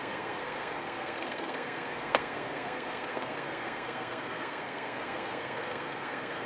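Steady rush of a 2011 Honda CR-V's air-conditioning blower pushing air out of the dash vents, heard inside the cabin with the engine running and the A/C on and cooling. One sharp click about two seconds in.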